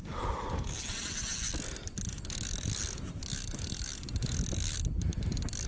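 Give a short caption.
Penn Battle 5000 spinning reel being cranked against a hooked striped bass: the gears and rotor whir and click in uneven spells as line is reeled in.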